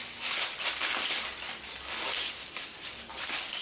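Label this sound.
paper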